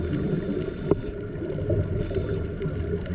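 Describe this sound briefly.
Underwater sound of a scuba diver breathing through a regulator: short hisses of inhalation and long rumbling streams of exhaled bubbles, in slow cycles.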